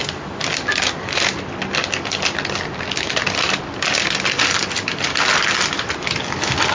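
Thin plastic milk packet crinkling and crackling irregularly as a hand squeezes and crumples it to empty the milk into a pot.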